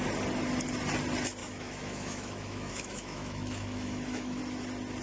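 Machinery running steadily with a low hum and a constant noisy whir, dropping a little in loudness about a second in.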